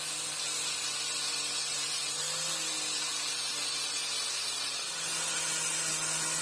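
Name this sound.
angle grinder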